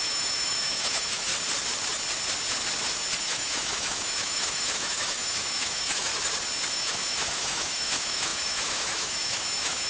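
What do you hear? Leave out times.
Shapeoko XXL CNC router's trim-router spindle running at high speed, a steady high-pitched whine, as its bit cuts pockets in Baltic birch plywood, over the rushing hiss of dust extraction through the hose on the dust shoe.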